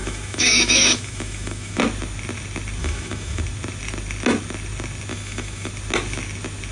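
Spirit box radio sweeping the AM band in reverse: steady faint static and hum. A half-second fragment of station sound comes through about half a second in, and three sharp clicks follow later.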